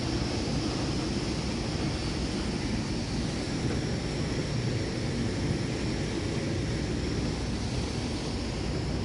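Steady, loud aircraft noise on an airport apron: a constant low rumble with a faint high whine, unbroken throughout.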